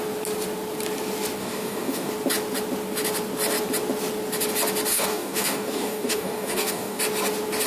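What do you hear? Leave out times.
Felt-tip marker writing on paper: faint, quick scratches and taps of the pen strokes, over a faint steady hum.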